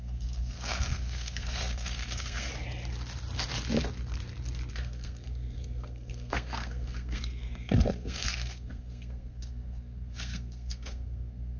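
Crinkly, scratchy rustling of hands handling raw pork chunks and a stainless steel meat-hook hanger, with a sharp knock about eight seconds in. The rustling dies down near the end.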